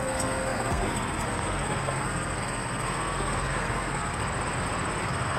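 Insects trilling steadily in one high, finely pulsed tone, over a faint outdoor hiss.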